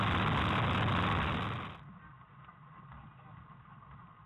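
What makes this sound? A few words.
vehicle engine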